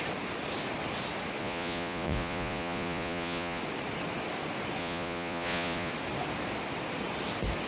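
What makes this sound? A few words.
knock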